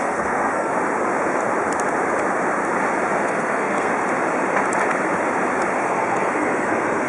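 Steady, even rushing background noise of distant city traffic and wind, with no single vehicle standing out.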